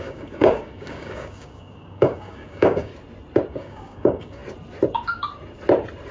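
Soft, sticky yeast dough kneaded by hand in a large bowl: about ten irregular slaps and squelches as the hands press and fold it.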